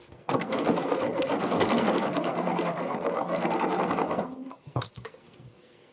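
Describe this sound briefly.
Bernina 740 sewing machine stitching during free-motion thread painting.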